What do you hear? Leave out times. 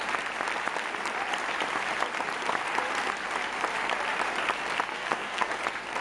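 Audience applauding, a dense patter of many hands clapping.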